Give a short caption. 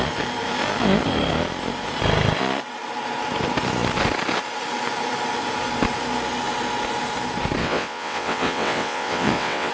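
20 W EM Smart Basic 1 galvo fibre laser engraving scale lines into brass: a steady noisy buzz with a constant whine.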